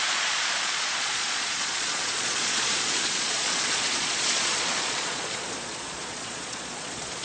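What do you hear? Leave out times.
Small sea waves washing up onto a pebble beach and drawing back.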